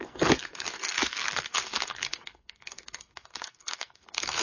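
A small wrapper bag opened by hand and crinkling. The rustle is dense for the first couple of seconds, then turns to scattered crackles, with another burst near the end.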